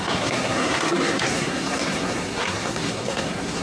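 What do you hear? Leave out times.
Hushed room with a seated audience: faint room tone dotted with small clicks, knocks and rustles.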